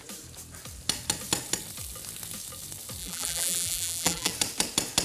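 Raw shrimp and garlic sizzling in oil in a hot nonstick frying pan, searing over high heat. A run of sharp clicks and scrapes from about a second in, thickest near the end, as the pan is stirred.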